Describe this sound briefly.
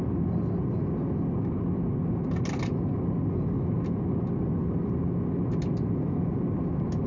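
Steady cabin drone inside a Boeing 737-800 during its descent on approach: the CFM56-7B engines and rushing airflow heard through the fuselage at a window seat over the wing, with a constant low hum.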